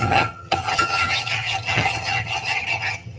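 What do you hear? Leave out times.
Metal spoon stirring and scraping chopped garlic frying in oil in an aluminium pot, the metal ringing as it scrapes.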